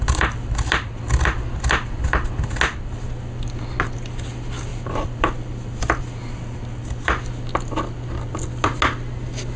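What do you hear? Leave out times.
Kitchen knife chopping garlic on a wooden cutting board.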